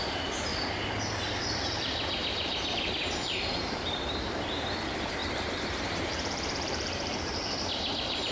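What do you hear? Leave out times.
Waterfall rushing steadily.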